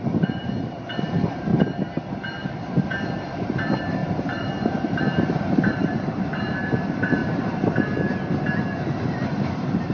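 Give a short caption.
Long double-stack container freight train rolling past, a steady rumble of wheels on rail with scattered clicks.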